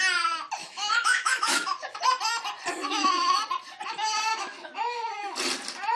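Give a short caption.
A baby laughing hard: a rapid run of high-pitched laughs with short breaks for breath.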